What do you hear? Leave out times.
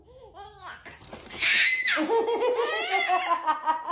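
Baby girl's hearty belly laughter in long fits, about three bouts separated by brief pauses, with squealing rises and falls in pitch.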